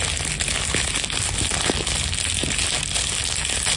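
Clear plastic shrink wrap crinkling as it is peeled off a product box and crumpled in the hand: a continuous dense crackle of small sharp clicks.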